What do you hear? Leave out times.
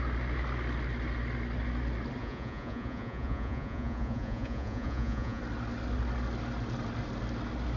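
Motorboat engine running steadily underway, a continuous low hum over a rushing noise.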